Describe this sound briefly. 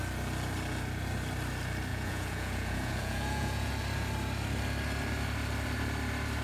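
A small vehicle engine running steadily, its pitch rising and falling slightly.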